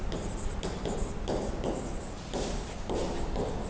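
A stylus writing on the screen of an interactive display board: a run of short strokes and taps as words are written by hand.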